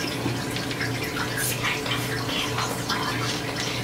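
Aquarium filter water trickling and splashing into the tank, with many short irregular drips over a low pump hum.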